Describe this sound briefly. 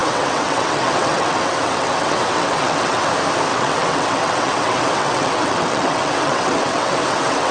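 Water rushing and churning steadily as a Panama Canal lock chamber floods: the chamber filling from below, its surface boiling up around the ship.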